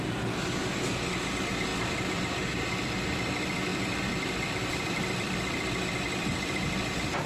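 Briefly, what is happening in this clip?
Guillotine paper cutter running on its newly fitted replacement electric motor, belt-driving the flywheel with a steady mechanical hum. Sharp clicks and knocks come now and then, about half a dozen in all. This is a test of whether the motor can turn the flywheel.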